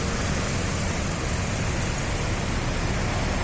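An intercity coach's diesel engine runs low and steady as the bus pulls away, under a constant hiss of street noise.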